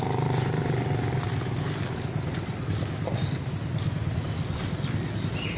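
Mitsubishi Canter light truck's diesel engine running as the truck pulls away, its low hum easing off a little as it goes.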